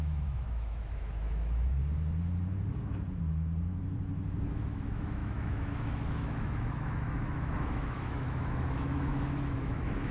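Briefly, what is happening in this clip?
Dodge Challenger R/T's 5.7-litre HEMI V8 running under way.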